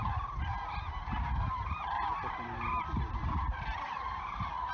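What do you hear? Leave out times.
A continuous chorus of many common cranes trumpeting overhead as migrating flocks pass.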